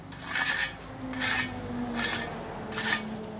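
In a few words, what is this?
shovel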